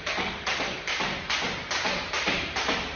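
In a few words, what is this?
footsteps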